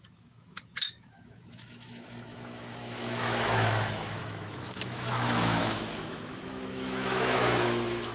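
A couple of light metal clinks as differential spider gears are set into the carrier. Then an engine revs up and down in repeated swells, about every two seconds, and this is the loudest sound.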